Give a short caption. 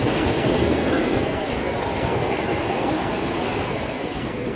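Small waves washing onto a sandy beach, a steady rush of surf, with wind blowing across the microphone.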